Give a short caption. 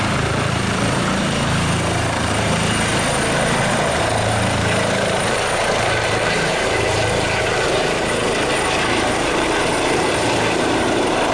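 Airbus EC135 twin-turbine helicopter running with its rotors turning, a steady turbine whine over the rotor beat.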